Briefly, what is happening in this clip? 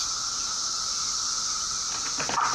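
A periodical cicada fluttering its wings on its back in a dish: three bursts of rapid clicking rattles as wings and legs strike the dish, over a steady high hiss.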